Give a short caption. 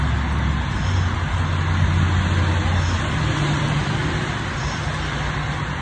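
A motor engine running with a low, steady drone.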